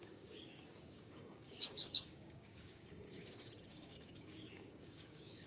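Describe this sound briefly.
Male Van Hasselt's sunbird (kolibri ninja) singing its sharp, high 'tembakan' notes.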